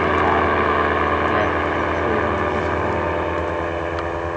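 Paramotor engine and propeller droning steadily overhead, fading slightly as the powered paraglider draws away.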